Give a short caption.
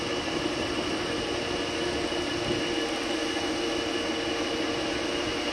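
Truck-mounted mobile crane working as it lowers a steel section.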